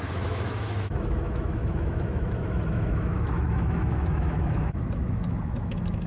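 Dodge Ram pickup truck engine running steadily, then an abrupt change to the engine and road rumble as heard from inside the cab while driving.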